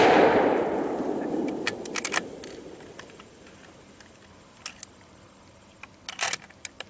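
A single rifle shot fired at wild boar, its echo rolling away for two to three seconds. A few short, sharp clicks follow.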